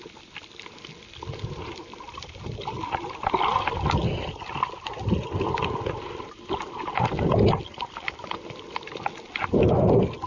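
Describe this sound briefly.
Water swishing and gurgling around a camera held underwater by a swimming snorkeler, in uneven swells with scattered clicks.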